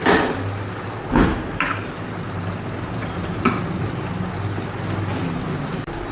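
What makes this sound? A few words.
dishes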